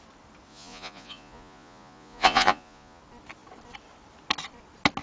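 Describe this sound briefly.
Irregular metallic clinks and knocks.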